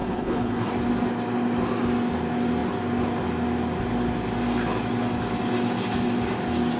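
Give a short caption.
Microwave oven running with a steady hum.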